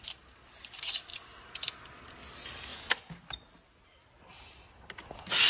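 Light clicks and knocks of handling, then a Ryobi cordless drill runs in a loud whining burst about five seconds in, pausing for a moment just before the end and starting again.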